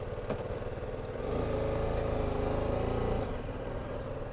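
BMW G310 GS motorcycle's single-cylinder engine running as the bike rides off at low speed, pulling a little harder for a couple of seconds in the middle.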